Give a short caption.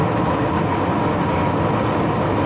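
Steady background noise.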